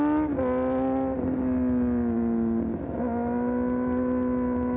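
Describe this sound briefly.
Motorcycle engine running under way at fairly steady revs.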